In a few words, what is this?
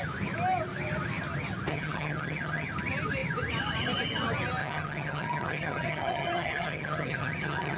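car alarm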